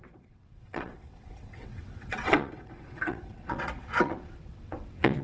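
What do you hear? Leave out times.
A new lower control arm being worked into place under a 2009 Jeep Patriot, knocking and clanking against the front subframe and steering knuckle. There are a dozen or so irregular knocks.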